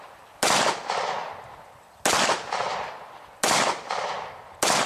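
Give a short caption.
Seven single shots from a Hi-Point C9 9mm pistol.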